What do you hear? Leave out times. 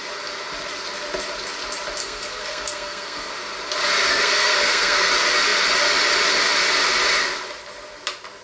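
Electric hand mixer with spiral dough hooks working flour in a stainless steel bowl.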